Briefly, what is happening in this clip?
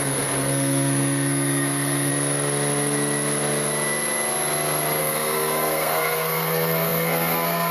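A 1994 Toyota Supra race car's turbocharged straight-six running on a chassis dyno. Its note shifts in steps, and a high whine climbs slowly in pitch throughout.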